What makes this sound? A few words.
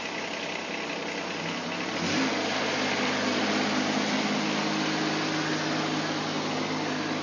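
tractor engine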